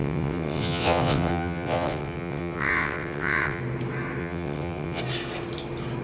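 Metal ladle scraping and knocking against a metal kadai as dry-roasted chicken is scooped out onto a plate, a few sharp clanks about a second in and again later. A bird calls twice about three seconds in, over a steady low hum.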